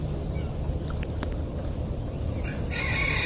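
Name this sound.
rooster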